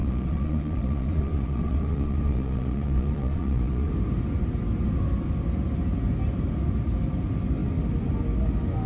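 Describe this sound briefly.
Steady cabin noise inside an Airbus airliner in flight: the low rumble of the engines and rushing air, with a faint steady whine that drifts slightly lower in pitch.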